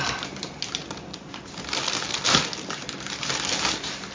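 Bunch of wet fresh parsley rustling and crinkling as sprigs and leaves are pulled off the stems, in several short bursts.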